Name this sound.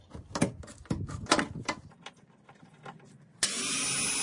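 cordless drill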